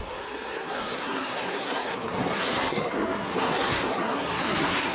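Flowing river water rushing over rocks, a steady hiss; from about two seconds in it turns gustier, with wind buffeting the microphone.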